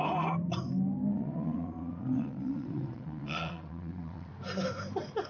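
Audi e-tron GT's dual electric motors whining and rising in pitch under full acceleration over a steady low road rumble inside the cabin. A few short gasps and outbursts from the occupant break in near the start and again a little past halfway.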